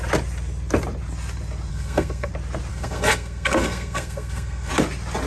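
Clear plastic windshield being pressed onto the hood of a 2022 Ski-Doo MXZ XRS 850 snowmobile, its three mounting nubs popping into place: a series of sharp plastic clicks and knocks about a second apart, the loudest a little before three and a half seconds in.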